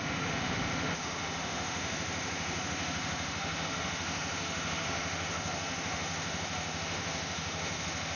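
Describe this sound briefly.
Band sawmill running steadily, its band saw blade cutting lengthwise through a kenitu (star apple) log with a continuous mechanical drone.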